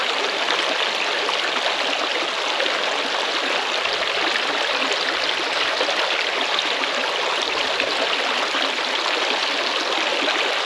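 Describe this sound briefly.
Steady rushing of running water, like a stream, with no breaks or separate events.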